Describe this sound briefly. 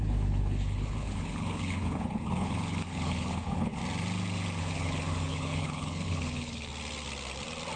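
Lifted Subaru wagon's engine revving up and down again and again as it crawls up a rock ledge, the pitch rising and falling with each blip of throttle.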